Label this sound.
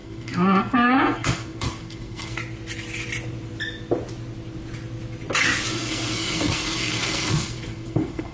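faucet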